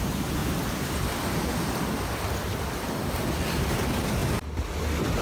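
Ocean surf breaking and washing up on a sandy beach, a steady rushing wash, with wind buffeting the phone's microphone. The sound briefly drops out about four seconds in.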